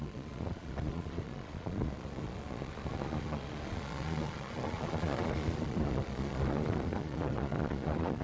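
Strong wind buffeting the microphone on a motorised outrigger boat, over the steady running of its engine and the splash of choppy water against the hull.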